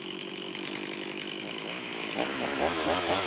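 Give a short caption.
Two-stroke chainsaw revved up and down again and again, falling back between revs to a low, sagging idle. The idle speed is set a little too low for the cold.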